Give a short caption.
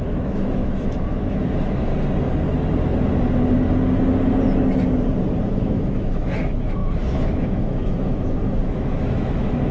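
Dump truck's diesel engine running, heard from inside the cab. Its note rises and falls a few times as the driver works through the gears.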